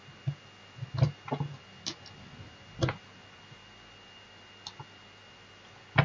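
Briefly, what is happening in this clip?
Scattered light clicks and taps of hands handling a small plastic robot-car chassis, its battery pack and jumper-wire connectors.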